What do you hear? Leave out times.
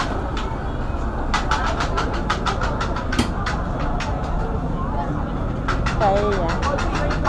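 Busy outdoor market crowd ambience: background chatter over a steady low rumble, with quick runs of sharp clicks and clatter.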